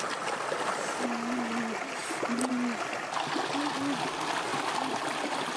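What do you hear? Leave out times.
Shallow rocky stream rushing steadily over stones.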